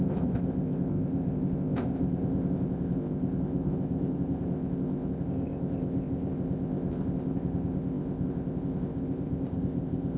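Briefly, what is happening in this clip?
Jet airliner cabin noise during the climb after takeoff: a steady, even low rumble of the engines and rushing air, with no change in pitch or loudness.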